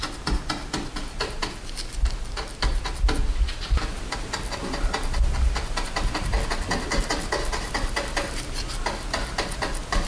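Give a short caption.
A bristle brush working wet epoxy along the wooden edge of a boat hull: a fast, uneven run of light scratchy ticks as the bristles stroke and dab.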